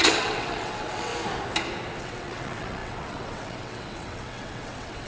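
Steady background din of a busy indoor shopping centre, with two sharp knocks: a loud one about a quarter second in and a smaller one near two seconds in.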